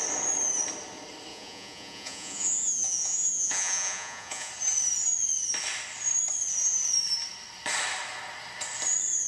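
Fireworks going off: several sharp bangs, with repeated high-pitched whistles that waver and fall in pitch between them.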